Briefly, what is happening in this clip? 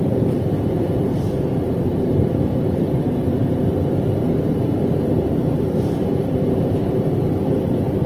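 Propane gas forge burner running steadily, a constant rushing roar heating the steel, with a few faint light metal clinks now and then.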